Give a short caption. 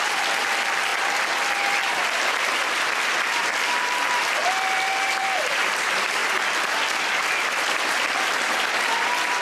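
Audience applauding, a dense steady clapping that keeps up without a break.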